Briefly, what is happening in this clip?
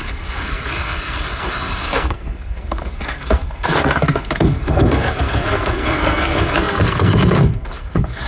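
Bristle brush on a long handle sweeping snow off a brick wall.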